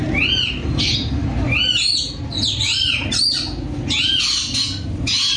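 Ringneck parakeets giving repeated harsh screeching calls, each rising and falling in pitch, about every half second, over a steady low background hum.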